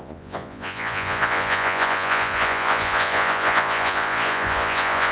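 Audience applauding: a few scattered claps at first, then the applause swells about half a second in and holds steady.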